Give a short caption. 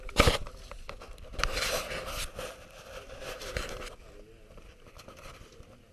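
Handling noise from a handheld camera: fingers rubbing and scraping over its body and microphone.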